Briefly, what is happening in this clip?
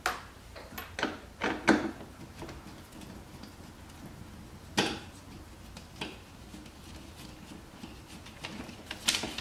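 Irregular clicks, knocks and small clatters of a hand tool working screws loose from a car's rear bumper.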